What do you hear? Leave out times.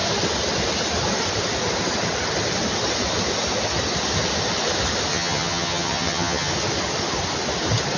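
Mountain stream rushing over rocks and small cascades, a steady hiss of water.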